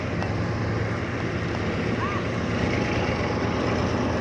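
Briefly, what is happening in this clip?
Heavy diesel earthmoving machinery running steadily at an even engine pitch.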